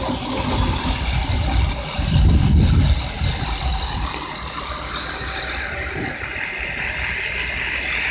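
ICE 3 high-speed train receding after running through the station, its rolling noise and a thin high hiss from the rails dying away. A brief low rumble swells about two and a half seconds in.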